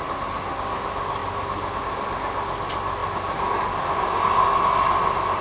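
Light rail car running, heard from inside the passenger cabin: a steady rumble with a constant whine, growing louder about three and a half to four and a half seconds in.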